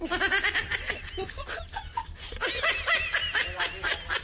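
A woman laughing in two bouts of quick giggles: a short one near the start and a longer, louder one from about two and a half seconds in.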